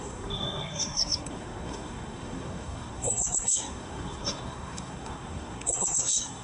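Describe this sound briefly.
Songbirds calling and singing.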